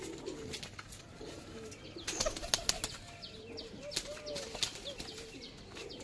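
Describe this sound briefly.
Domestic pigeons cooing again and again in low, rolling calls.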